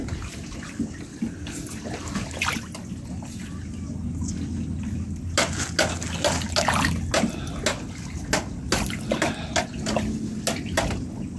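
Water splashing at a pond surface, with a run of about a dozen short, sharp splashes and drips in the second half over a low steady rumble.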